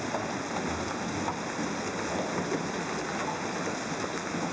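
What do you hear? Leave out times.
Hail and rain pelting parked cars and the hail-covered street during a heavy hailstorm: a loud, steady, dense patter of countless small impacts.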